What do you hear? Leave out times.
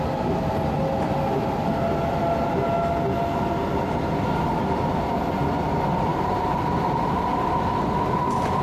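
Singapore MRT electric train running at speed, heard from inside the carriage: a steady rumble of wheels on track under a motor whine that slowly shifts in pitch.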